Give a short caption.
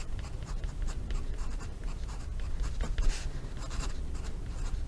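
Glass dip pen nib scratching across textured watercolour paper in many short, irregular strokes while writing by hand.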